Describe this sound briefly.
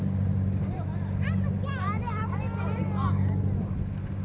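Small farm tractor's engine running at a steady pace as it tows a hay wagon, a constant low drone throughout.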